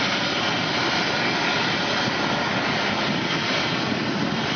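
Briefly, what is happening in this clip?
Steady mechanical drone of a sand compaction pile vessel's machinery running while it works, with faint steady tones in the noise and no sudden knocks.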